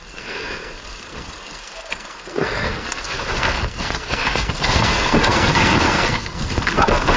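Santa Cruz Bronson mountain bike rolling along a dirt trail, its tyres running rough over the ground with many small knocks; fairly quiet at first, then much louder from about two and a half seconds in as it picks up speed.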